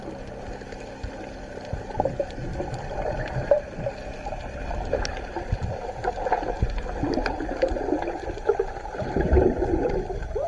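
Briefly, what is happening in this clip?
Muffled underwater water noise as heard by a submerged camera: gurgling and sloshing with scattered short clicks and taps.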